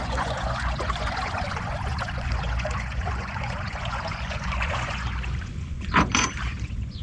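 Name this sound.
water splashing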